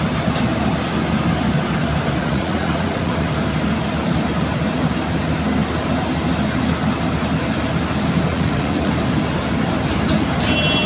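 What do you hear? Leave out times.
JCB crawler excavator's diesel engine running steadily with a low drone.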